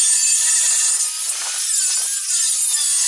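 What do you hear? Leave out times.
Angle grinder with a cutting disc cutting through a steel plate: a loud, steady, high-pitched grinding screech whose pitch wavers as the disc bites into the metal.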